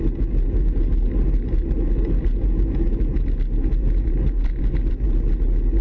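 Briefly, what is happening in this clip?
Steady, loud low rumble of wind buffeting and road vibration on a road bike's handlebar-mounted action camera, riding in a pack of cyclists.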